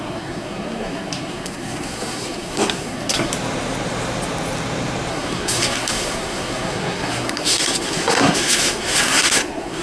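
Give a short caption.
Steady hum of running kitchen machinery with several held tones, broken by a few sharp clicks and knocks.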